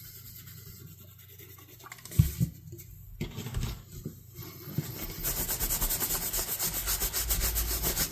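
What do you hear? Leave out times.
Cloth rubbing and wiping over a small leather knife slip, buffing its surface.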